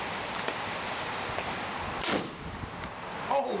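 Pneumatic quick-exhaust-valve potato gun firing a roughly six-ounce potato at about 70 psi: a single sharp blast a little over two seconds in.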